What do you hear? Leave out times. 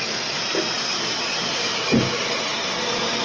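Model railway train running on the track: a steady whirring hiss from the small electric motor and wheels, with a few sharp clicks.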